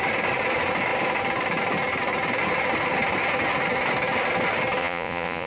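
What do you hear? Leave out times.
A Bengali dhak and smaller white-headed drums struck with sticks in fast, continuous drumming: a dense roll with no breaks, at a steady level, with a faint steady ringing over it.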